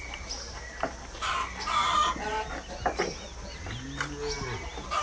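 Chickens clucking, with a rooster crowing: a run of short rising-and-falling calls, busiest in the middle, over a steady low background hum.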